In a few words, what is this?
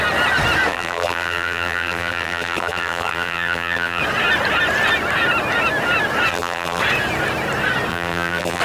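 bird flock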